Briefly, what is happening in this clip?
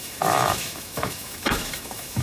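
Oar strokes through still lake water from an inflatable boat.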